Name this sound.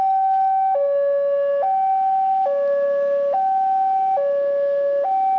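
railroad crossing alarm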